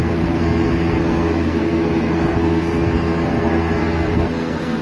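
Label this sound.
machine hum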